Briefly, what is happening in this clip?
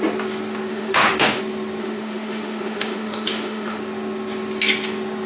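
Eggs being cracked open, a few sharp knocks of shell against a hard edge, over a steady appliance hum.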